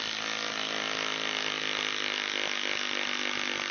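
Milwaukee M12 Stubby 1/2-inch cordless impact wrench running steadily in reverse, hammering a 6-inch lag screw back out of a wooden log.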